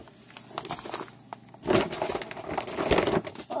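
Plastic food packaging crinkling and rustling irregularly as bags of dry goods are handled and set down.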